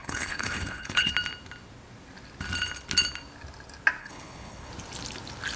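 Crunchy granola clusters tipped from a glass jar clattering into a ceramic bowl in two rattling bursts, with ringing clinks of glass against the bowl and one sharp click about three and a half seconds in. Near the end, milk starts pouring onto the granola.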